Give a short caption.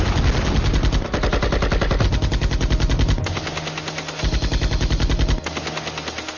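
Rapid automatic gunfire: long volleys of shots fired in quick succession, dense and loud, with a few short lulls between bursts.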